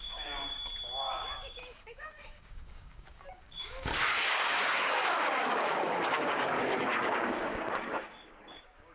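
High-power rocket motor burning after liftoff: a sudden loud rushing roar with crackle begins about three and a half seconds in, holds steady for about four seconds, then drops off sharply. Before it, a voice speaks over a steady high tone.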